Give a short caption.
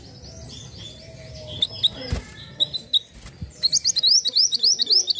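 Caged minivet (mantenan) singing.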